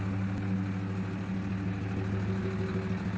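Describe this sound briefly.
Ford Cargo 2520 truck's diesel engine idling steadily through its aftermarket exhaust, a deep even rumble.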